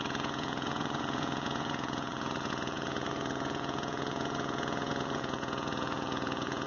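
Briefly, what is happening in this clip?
Engine-driven portable rice thresher running steadily while bundles of rice stalks are fed into its drum and the straw and chaff are blown out.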